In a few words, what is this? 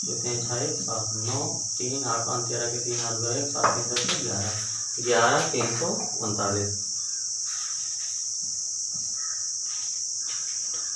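voice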